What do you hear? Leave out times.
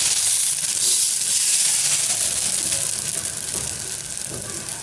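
Dosa batter sizzling on a hot flat pan as it is spread in circles with a steel ladle.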